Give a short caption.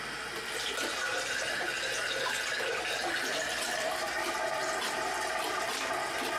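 Tap water running into a sink and into a stainless steel film developing tank as the tank is rinsed.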